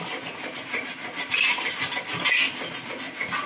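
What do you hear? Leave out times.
Popcorn kernels popping and rattling inside a covered aluminium pot as it is shaken over a gas burner: a dense, loud clatter of pops and metal rattle with a few brief lulls. The shaking keeps the popping kernels from burning.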